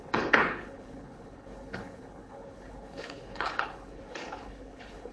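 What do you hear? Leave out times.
Handling noise from a hand-held camera being moved about at close range: a series of short knocks and rustles.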